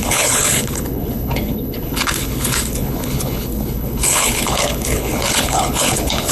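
Packaging being pulled and torn off a new mug: short bursts of crinkling and tearing with scattered clicks, several together near the start and again in the second half.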